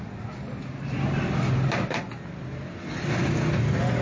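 Sharp clinks of a metal serving utensil against the rice tray and plates, two close together about two seconds in, over a steady low rumble of street traffic.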